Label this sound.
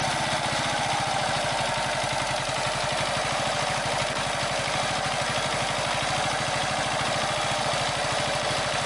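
motorcycle engine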